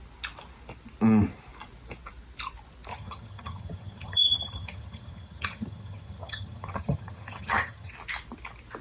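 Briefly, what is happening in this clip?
Close-miked eating of jerk pig tails: wet chewing and many fine mouth clicks as meat is chewed off the bone.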